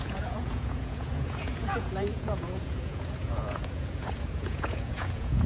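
Footsteps in sandals on a paved walkway, a light irregular clatter, with faint voices in the background.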